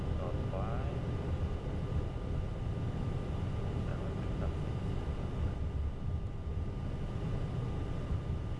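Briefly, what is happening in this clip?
Airbus A320 cockpit noise while taxiing: a steady, loud low rumble from the jet engines at taxi thrust and the rolling airframe, with a few constant high-pitched tones running through it.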